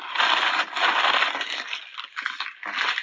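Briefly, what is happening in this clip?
Loud rustling and crinkling handling noise close to the phone's microphone, in two long stretches.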